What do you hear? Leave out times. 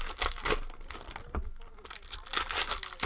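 Plastic wrappers of trading-card packs crinkling and tearing as they are opened by hand, with the cards inside handled, in irregular crackles.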